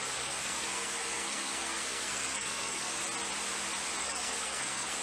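A man chewing a mouthful of crunchy wafer-shaped cereal in milk, the crunches faint small ticks under a steady hiss with a low hum.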